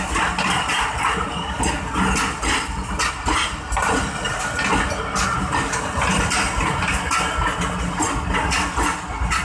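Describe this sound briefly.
Passenger coaches of a departing Pakistan Railways express train rolling past close by, their wheels clicking and knocking over rail joints in a constant uneven clatter over a low rumble.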